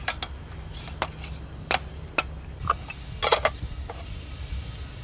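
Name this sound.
food container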